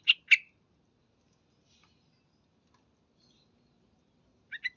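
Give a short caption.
Yellow-vented bulbul singing.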